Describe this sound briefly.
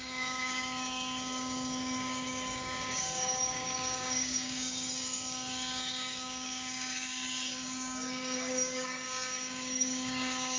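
CNC router spindle running at a steady pitch while its bit cuts camphor laurel wood, with a constant whine over the hiss of cutting and flying chips.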